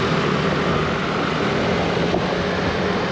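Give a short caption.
Motor scooter engine running steadily as it rides through city traffic, with road noise.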